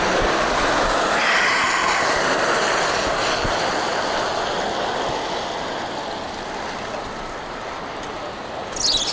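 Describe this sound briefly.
Steady rush of wind and bicycle tyres on a wet road while riding, with a few sharp clicks from the bike.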